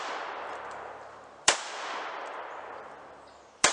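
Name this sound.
pistol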